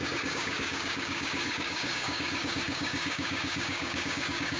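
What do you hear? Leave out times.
Pit bike's small single-cylinder engine idling with an even, steady pulse.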